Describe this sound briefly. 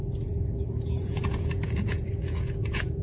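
Plastic syrup bottle and plastic cups being handled.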